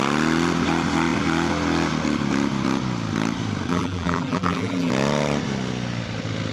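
Triumph TRW 500 cc side-valve twin motorcycle engine being worked through a muddy trials section. The revs rise and fall over and over as the rider blips the throttle.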